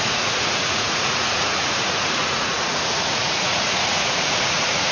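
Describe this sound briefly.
Waterfall rushing steadily, an even, unbroken noise of falling water.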